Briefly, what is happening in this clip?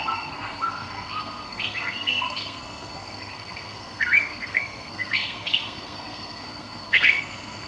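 Birds chirping and calling, with many short, sharp, high chirps throughout.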